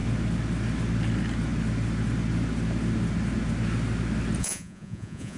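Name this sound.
hum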